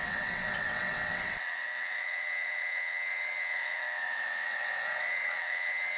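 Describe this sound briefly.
Wood lathe spinning a large disc while a sanding board is pressed flat against its face: a steady high-pitched whine that wavers slightly now and then, over a hiss.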